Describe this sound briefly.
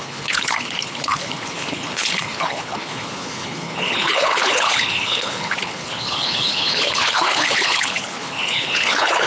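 Shallow creek water trickling steadily, broken by several irregular splashes of feet wading through it.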